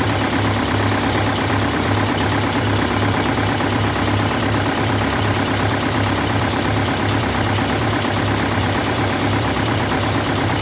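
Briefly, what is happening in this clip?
Detroit Diesel 8V71 two-stroke V8 diesel of a 1968 MCI 5A coach idling steadily shortly after a cold start, heard at its open rear engine bay.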